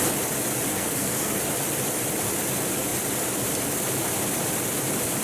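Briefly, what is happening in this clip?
Steady rush of flowing water from a stream or small waterfall.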